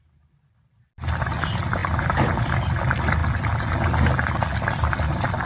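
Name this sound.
boiling sauce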